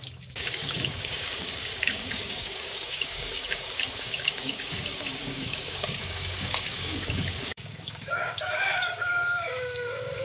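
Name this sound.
rooster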